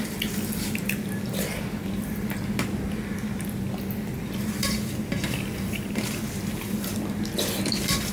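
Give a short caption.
Fingers mixing rice and curry on a stainless steel plate: scattered clicks and scrapes of hand and food against the metal.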